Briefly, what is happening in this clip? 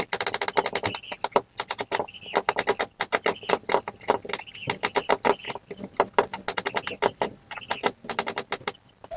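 Kitchen knife slicing shallots on a wooden chopping board.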